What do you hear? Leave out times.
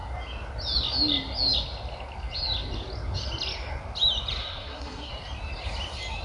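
Morning chorus of birds in trees.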